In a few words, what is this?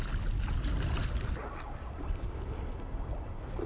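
wind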